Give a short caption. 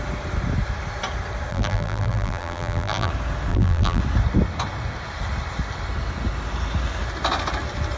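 Hydraulic excavator's diesel engine running steadily under working load with a thin steady whine, broken by a few sharp knocks.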